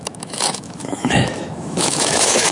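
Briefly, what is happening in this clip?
Foam sheet and plastic packing wrap crinkling and tearing as a folding knife slits it open and hands pull it apart.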